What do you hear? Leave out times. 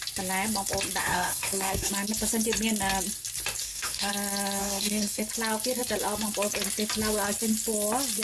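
Chopped onion sizzling in hot oil in a frying pan, stirred with a wooden spatula that scrapes and taps against the pan.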